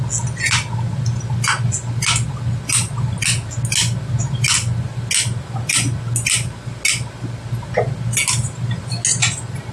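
Hot glue gun trigger clicking as it is squeezed again and again, about every half second, pushing through a glue stick that is feeding weakly. A faint steady low hum lies underneath.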